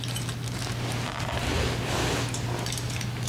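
Hands handling a fireplace blower's speed control and its wiring: a sharp click just after the start, then scattered small clicks and rustling.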